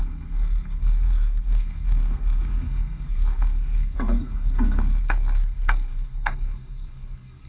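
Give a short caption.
Low, gusting rumble of wind and water aboard a sailboat under way, rising and falling in loudness, with a few sharp clicks and knocks scattered through it.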